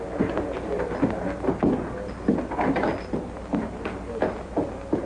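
Footsteps of two men walking across a hard floor: a dozen or so sharp, uneven knocks over a faint steady hum.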